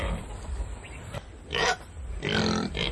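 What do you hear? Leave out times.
Domestic pig in a wooden pen calling.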